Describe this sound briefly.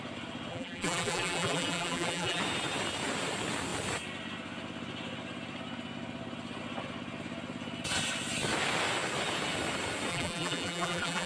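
A large engine-driven circular saw on a mobile sawmill ripping sengon boards into rafters and battens.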